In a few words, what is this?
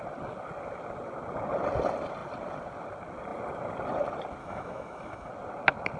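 sea waves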